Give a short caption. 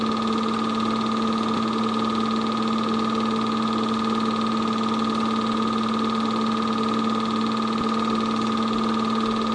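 8mm film projector running: a steady motor and fan hum with a constant higher whine, unchanging throughout.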